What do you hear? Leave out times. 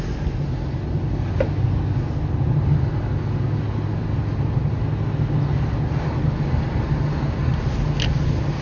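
Steady low rumble of a car's engine and tyres heard from inside the moving car, with a few faint ticks.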